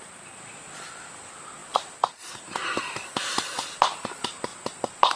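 Wooden pestle knocking and grinding in a coconut-shell bowl, crushing red chili peppers with salt. The sharp knocks begin about two seconds in and come irregularly and more often toward the end, with two much louder strikes near four and five seconds in.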